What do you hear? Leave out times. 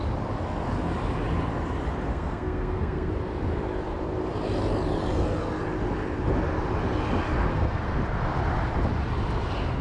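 Steady ride noise from a bicycle moving through city traffic: a low rumble of wind and road on the point-of-view camera's microphone, with cars running nearby.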